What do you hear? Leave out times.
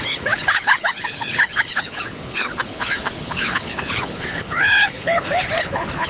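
A flock of gulls calling constantly, many short overlapping squawks and yelps at once, over a steady rushing background noise.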